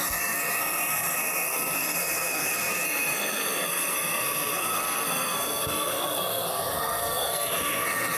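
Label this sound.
vacuum pump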